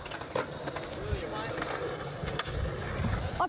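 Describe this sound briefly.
Stunt scooter wheels rolling over skatepark concrete, with repeated clacks and knocks from the decks hitting the ground.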